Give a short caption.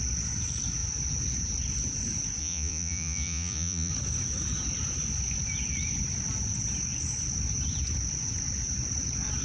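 A steady high-pitched insect drone.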